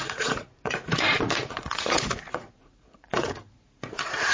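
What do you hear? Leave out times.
A cardboard earbuds retail box being opened and unpacked by hand.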